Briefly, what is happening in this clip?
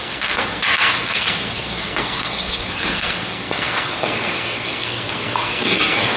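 Scattered metallic clinks and knocks as a long steel bar and other metal parts are handled on a wooden pallet, with a few longer scraping, rustling spells later on.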